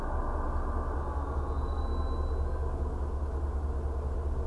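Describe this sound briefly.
Steady low rumble of an MBTA commuter train of bilevel coaches slowing to a stand, heard from inside a stopped vehicle.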